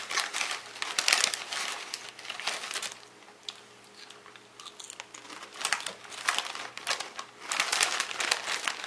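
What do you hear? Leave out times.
Foil crisp bag (Lorenz Crunchips) crinkling in several bursts as a hand reaches in and handles it, with crunching of potato chips being bitten and chewed.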